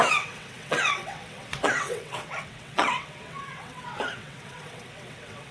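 A baby's short effort grunts and squeaks, about eight in quick succession, each dropping in pitch, as he works at getting down a step. A steady low hum runs underneath.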